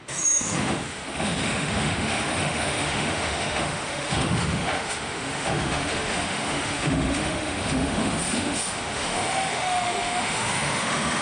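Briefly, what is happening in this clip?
Peterbilt 520 garbage truck with a McNeilus ZR side-loader body.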